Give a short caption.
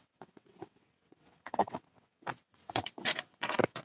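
Handling noise from the phone filming being repositioned on its mount.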